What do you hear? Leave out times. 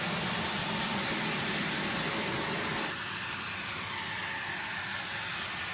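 Jet engines of an A-10 Thunderbolt II, its two General Electric TF34 turbofans, running on the ground: a loud, steady rush with a high turbine whine. The sound changes abruptly a few times, as if from shots edited together.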